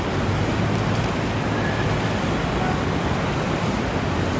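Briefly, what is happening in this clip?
Steady, even roar of wind and city traffic rumble, with a deep low hum underneath and no change in level.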